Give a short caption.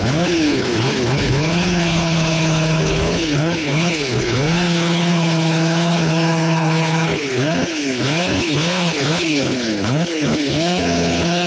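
Stihl MS661 91 cc two-stroke chainsaw cutting into a white fir trunk. The engine revs up and down over and over, with stretches held steady at full throttle.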